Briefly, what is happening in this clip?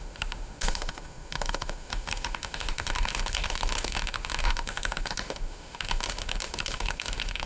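Typing on a Kinesis Form split-touchpad keyboard: a fast, steady run of crisp key clicks.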